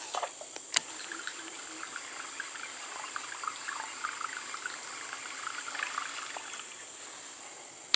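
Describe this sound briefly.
A Shimano SLX baitcasting reel cast and wound in again and again.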